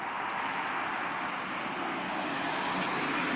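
Steady street noise from a vehicle on the road: an even rush that swells slightly toward the end.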